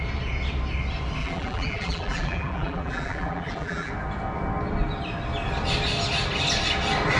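Crows cawing: a few harsh calls in the first half and a denser run of calls near the end, over a steady low rumble.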